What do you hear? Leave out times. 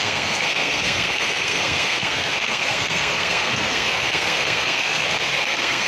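Heavy rain falling steadily.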